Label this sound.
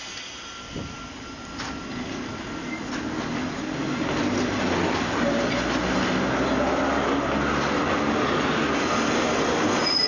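electric train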